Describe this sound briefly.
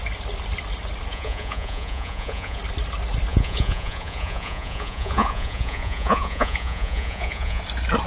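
Indian Runner ducks bathing in a shallow pond: steady trickling and splashing of water, with a few brief sharper sounds now and then.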